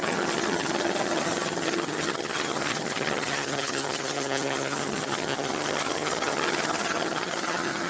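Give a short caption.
Classic V8-era American cars driving slowly past one after another, engines running at low speed, with people's voices around them.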